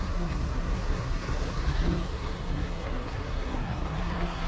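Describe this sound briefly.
Wind buffeting an action camera's microphone, a steady low rumble.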